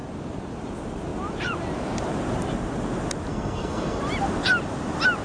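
Ocean surf and wind on the microphone, a steady rush, with a small dog giving several short high-pitched yaps: one about a second in and three close together near the end.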